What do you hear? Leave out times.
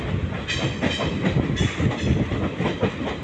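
Passenger train coaches running along the track, heard from an open coach doorway: a steady rumble with wheels clacking over the rail joints.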